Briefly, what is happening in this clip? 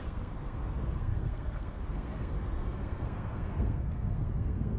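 Wind buffeting the microphone on a moving electric dirt bike, a steady low rumble, with the motor's faint rising whine as the bike accelerates several times.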